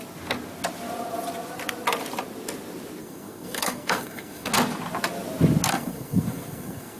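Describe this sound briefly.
Elevator machinery clicking and clunking.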